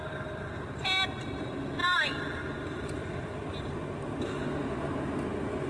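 Court shoes squeaking on a badminton court floor: two short, sharp squeaks falling in pitch, about one and two seconds in, over steady arena background noise.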